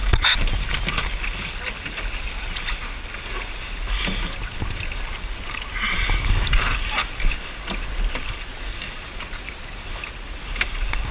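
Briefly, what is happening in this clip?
Water sloshing against the hull of a small sailing dinghy under way.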